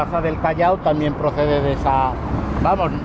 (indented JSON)
{
  "title": "Adelfas, Madrid, Madrid, Spain - Pacífico Puente Abierto - Transecto - 03 - Calle Seco con Avda. Ciudad de Barcelona",
  "date": "2016-04-07 19:00:00",
  "description": "Pacífico Puente Abierto - Transecto - Calle Seco con Avda. Ciudad de Barcelona",
  "latitude": "40.40",
  "longitude": "-3.67",
  "altitude": "612",
  "timezone": "Europe/Madrid"
}